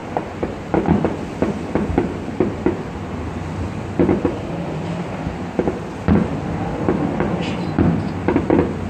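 Aerial fireworks bursting: an irregular string of sharp bangs and pops, often several a second.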